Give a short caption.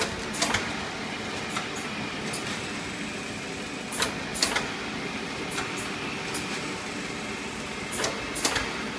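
MC Pak vertical form-fill-seal packaging machine for liquids running with a steady hum.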